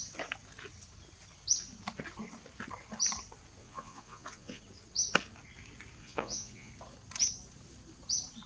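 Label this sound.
bird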